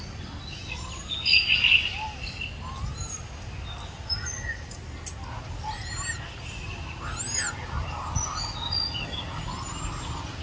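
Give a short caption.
Outdoor tree-canopy ambience: scattered short bird chirps and whistles over a low steady background rumble.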